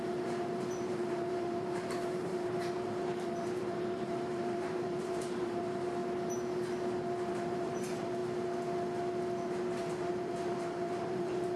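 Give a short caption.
Commercial laundry machinery running: a Speed Queen 125 lb washer-extractor tumbling heavy entry mats through sudsy wash water, with clothes dryers running alongside. A steady hum with faint clicks and knocks.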